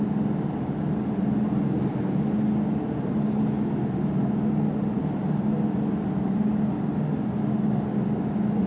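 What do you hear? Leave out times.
Jewelry laser welding machine running with a steady hum, from its cooling fan or pump, with a few faint sharp clicks here and there.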